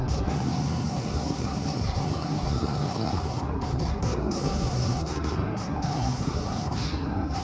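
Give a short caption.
Steady rush of air from a spray booth's ventilation, with a low hum underneath; the high hiss drops out for a moment several times.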